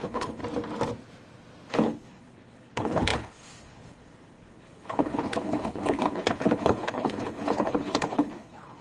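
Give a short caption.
A plastic ride-on toy car (Little Tikes Cozy Coupe style) being pushed and steered across the floor.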